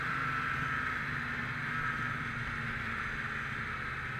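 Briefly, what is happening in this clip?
Snowmobile engine running steadily under way, a constant high whine over a low drone.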